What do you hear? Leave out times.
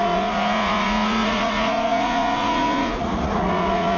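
Citroen Saxo race car's four-cylinder engine at high revs, heard from inside the stripped cabin, its pitch climbing slowly under full throttle.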